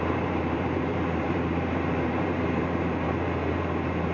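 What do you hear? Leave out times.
Cabin drone of a Bombardier Dash 8 Q400 turboprop, heard beside the propeller: a steady deep propeller hum with a higher tone that swells and fades, over a constant rush of air and engine noise.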